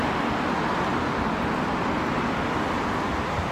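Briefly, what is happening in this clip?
Steady outdoor background noise: an even low rumble with a hiss above it, like distant road traffic, with no distinct events.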